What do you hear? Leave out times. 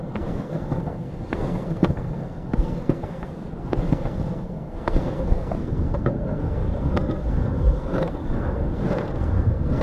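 Longboard wheels rolling on a paved path: a steady rumble with frequent irregular clicks and knocks, while the rider kick-pushes along.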